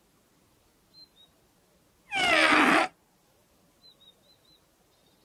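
A small toy trumpet blown once about two seconds in, giving a short, loud, strained note that slides down in pitch: the funny noise of a trumpet with a stone stuck inside it.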